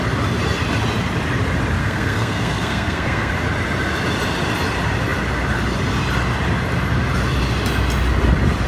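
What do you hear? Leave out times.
Florida East Coast intermodal freight train's container and piggyback-trailer flatcars rolling past close by.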